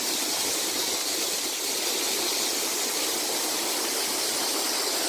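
Lake water pouring over a stone overflow weir and churning in white water below it: a steady, loud rushing hiss with no breaks.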